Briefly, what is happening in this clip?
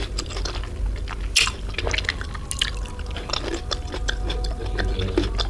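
Close-miked chewing and wet mouth sounds of someone eating ambarella.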